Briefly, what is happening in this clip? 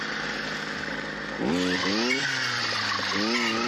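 Stihl clearing saw's two-stroke engine running hard while cutting brush, its pitch rising and dropping again and again as the throttle is worked.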